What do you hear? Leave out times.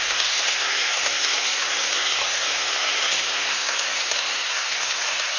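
N-gauge model of an E233-series electric train running on plastic track.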